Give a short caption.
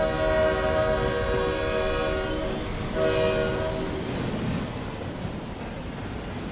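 Diesel locomotive sounds: a low engine hum with a high whine rising in pitch.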